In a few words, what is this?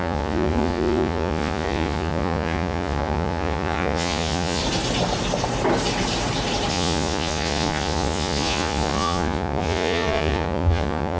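boiling water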